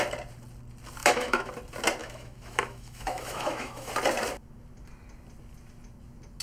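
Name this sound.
plastic bag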